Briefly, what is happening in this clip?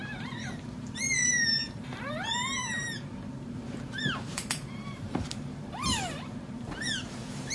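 Newborn miniature schnauzer puppies squeaking and mewling, many short high rising-and-falling cries in quick succession, over a steady low hum.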